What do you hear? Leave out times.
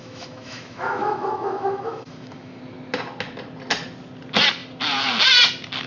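A series of clicks, taps and short rattles from plastic and metal parts being handled: the electric starter's cord and plug housing being fitted on top of a snowblower engine, with a couple of longer scraping or rattling handling noises and a steady low hum underneath.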